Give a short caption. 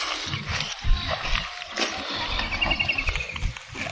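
Birds calling outdoors.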